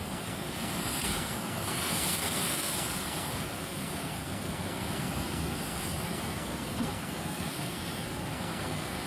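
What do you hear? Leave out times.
Sea surf washing over a rocky shore: a steady rush of water noise that swells and eases several times, with wind on the microphone.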